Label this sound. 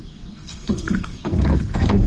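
water lapping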